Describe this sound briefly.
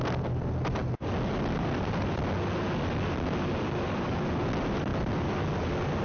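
Boat engine running steadily under way, with wind rushing across the microphone.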